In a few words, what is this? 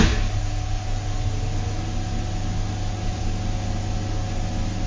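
agitator motor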